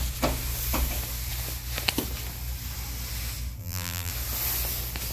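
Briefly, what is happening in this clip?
Low steady hum in a small tiled room, with a few light clicks and taps scattered through it.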